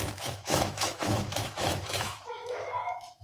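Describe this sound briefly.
Bread knife sawing through a loaf of soft homemade bread.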